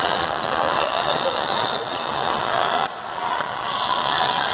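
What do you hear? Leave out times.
Game sound in a large indoor hall: basketballs bouncing on a modular plastic court floor amid a steady hubbub of many voices from players and spectators.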